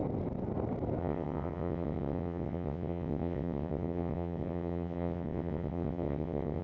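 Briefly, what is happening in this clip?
Steady wind rush on a handcycle-mounted camera's microphone mixed with tyre rumble on asphalt while riding along a road, with a few faint clicks.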